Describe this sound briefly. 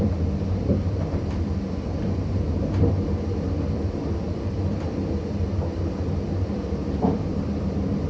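ČD class 640 RegioPanter electric multiple unit running, heard from its cab: a steady low hum and rumble of the moving train.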